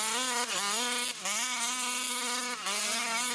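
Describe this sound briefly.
Two-stroke big-bore petrol engine of a 1/5-scale RC truck revving up and down as it is driven.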